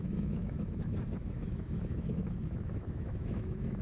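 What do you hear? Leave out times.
In-cabin noise of a Mazda NA MX-5 driven at speed: the four-cylinder engine running under load beneath a loud, steady rumble of road and wind noise.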